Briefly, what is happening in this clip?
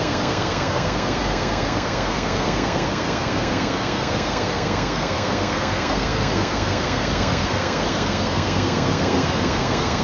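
Steady, loud rushing noise that holds level without change, with a low rumble underneath.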